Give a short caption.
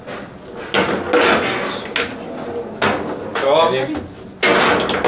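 Table football play: a string of sharp knocks and clacks as the ball is struck by the plastic players and hits the table, with rods being jerked and slammed, and a goal scored during the play.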